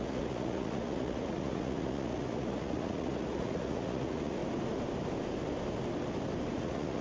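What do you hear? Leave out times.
Lockheed C-130 Hercules's four turboprop engines and the rush of air heard from inside the aircraft in flight: a loud, steady noise that does not change.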